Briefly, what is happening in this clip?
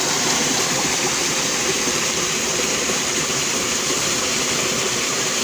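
Steady rush of flowing water from a muddy stream running through a dug earth pit.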